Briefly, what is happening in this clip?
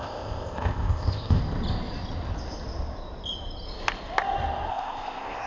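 Basketball game on a wooden gym court: sneakers squeaking on the hardwood in short chirps as players run, and the ball thumping as it is dribbled.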